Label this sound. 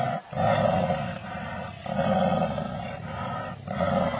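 jaguar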